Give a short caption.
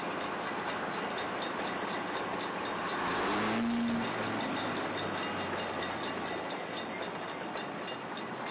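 A Meadows circular sawmill running loudly and steadily, its belt-driven saw and power unit making a dense mechanical noise.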